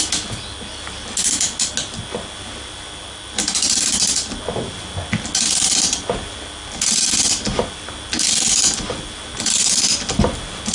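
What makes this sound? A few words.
ratchet spanner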